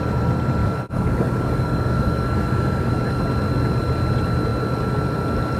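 Radio-controlled scale model tugboat's small motor running steadily with a thin, constant high whine over a low churning rumble from the water. The sound dips out briefly about a second in.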